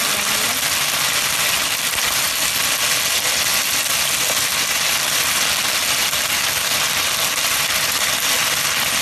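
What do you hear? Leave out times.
Thin slices of marinated beef sizzling in hot oil in a nonstick pan: a steady frying hiss with small crackles.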